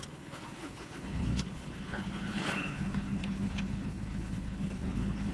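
Turbocharged common-rail diesel engine of a Ford pickup starting about half a second in, then running at a steady idle.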